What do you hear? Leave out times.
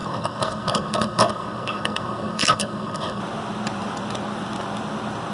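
Light clicks and knocks of a rod against a stainless steel cup of ice water.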